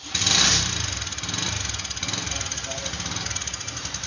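A new motorcycle's engine starting about a third of a second in, loudest for the first half-second, then idling steadily with an even, rapid pulse.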